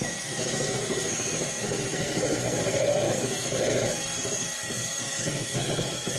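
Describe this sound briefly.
Electric hand mixer running steadily at speed, its beaters whipping cold cream with cream cheese and icing sugar in a plastic bowl. The cream is being whipped up to about three-quarters stiffness.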